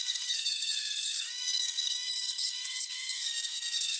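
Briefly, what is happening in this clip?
High-pitched whine of a washing machine's commutator motor driving a homemade wood lathe, its pitch wavering as sandpaper is pressed against the spinning wooden spindle.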